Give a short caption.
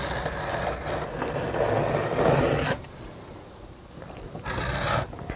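Utility knife blade drawn through 3 to 4 ounce leather along a metal straightedge, cutting a long thin strip. There are three cutting strokes.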